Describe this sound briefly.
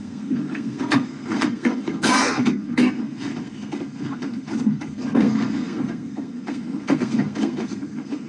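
Irregular knocks and thuds of someone banging and pushing on a stalled elevator's closed metal doors, over a steady low hum.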